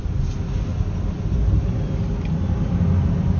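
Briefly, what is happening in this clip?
Low, steady rumble of road and cabin noise inside an electric Tesla Model X creeping in stop-and-go traffic, with no engine sound.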